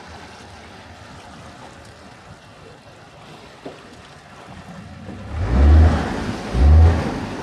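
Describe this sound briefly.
Speedboat's hull nosing into a grassy bank, with a steady low rumble of water and boat.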